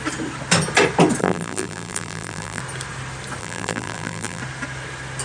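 A quick run of four or five knocks and clatters about half a second in, from hands working inside a wooden smokehouse while unloading it, over a steady low hum.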